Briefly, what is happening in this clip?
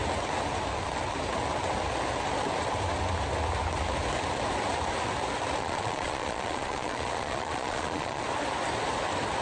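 Steady rushing noise with a low rumble underneath and no distinct events.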